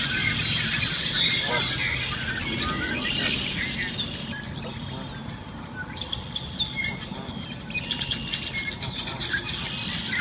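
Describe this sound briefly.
Chorus of many red-winged blackbirds calling and singing at once, short chirps and whistles overlapping continuously.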